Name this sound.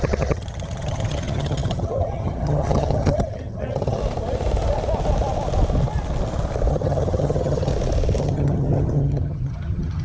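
gel blaster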